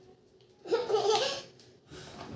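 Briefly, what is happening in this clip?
Plastic pieces of a snap-together magic ball toy being handled, with short clicks and rustles.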